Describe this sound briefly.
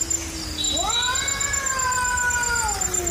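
Two cats caterwauling at each other in a territorial standoff: long, drawn-out yowls that rise and fall in pitch, one after another.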